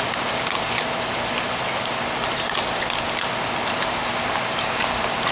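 Raccoon dabbling its front paws in a shallow dish of water: a handful of small splashes and clicks, the sharpest about two and a half seconds in, over a steady background hiss.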